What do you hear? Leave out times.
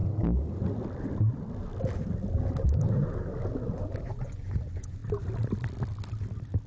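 Muffled sound of water recorded with the camera under the surface of a swimming pool: an uneven low rumble of moving water, with scattered clicks and knocks.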